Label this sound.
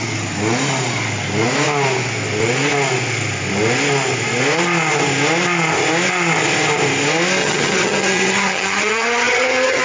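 race car engine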